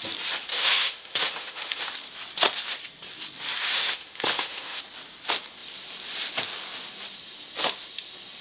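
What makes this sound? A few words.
handling noise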